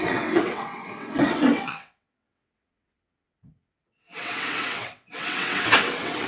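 Cordless drill boring 10 mm holes up through the top of a refrigerator cabinet. The sound cuts out completely for about two seconds near the middle, then resumes, with a sharp click about five and a half seconds in.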